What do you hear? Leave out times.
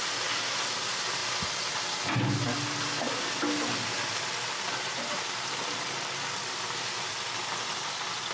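Pork spare ribs sizzling on the hot grates of an offset reverse-flow smoker, a steady hiss of fat and mop sauce spattering as they are basted. The sizzle is the sign of a hot-and-fast cook, with the pit running at about 300°F.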